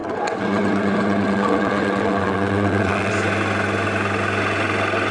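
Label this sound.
drill press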